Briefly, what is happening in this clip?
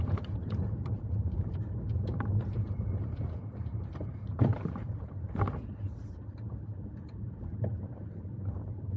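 A car's engine and tyres running steadily on the move, heard inside the cabin as a low rumble.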